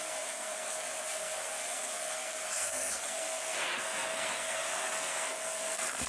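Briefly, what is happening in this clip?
Dyson vacuum cleaner running on its hose, a steady suction noise with a constant whine.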